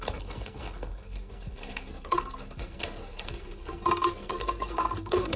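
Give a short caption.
Plastic bag of frozen fruit crinkling as it is handled.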